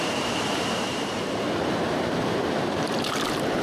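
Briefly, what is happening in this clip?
Mountain stream rushing steadily over rocks.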